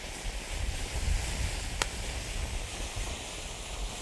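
Gaoo F25 Multicolour fireworks fountain (volcano) hissing steadily as it sprays sparks and coloured stars, under heavy wind buffeting on the microphone. A single sharp pop about two seconds in.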